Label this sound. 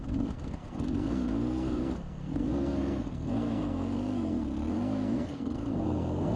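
motorcycle engine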